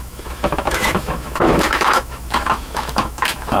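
Cardboard box and plastic packaging being handled as a figurine is unboxed: scattered light rustles and short clicks, with a sharper click about a third of the way in.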